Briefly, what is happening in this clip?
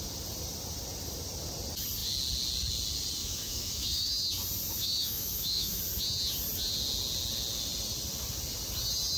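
Insects calling in the shrine's trees.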